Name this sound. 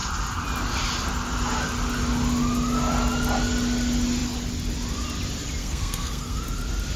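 siren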